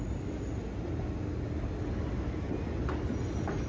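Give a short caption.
Low steady rumble of city traffic and a TTC Bombardier Flexity Outlook streetcar rolling through the intersection.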